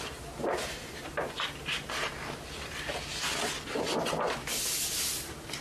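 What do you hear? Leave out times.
Pages of a large glossy photobook being flipped and handled: a series of short paper swishes and flaps.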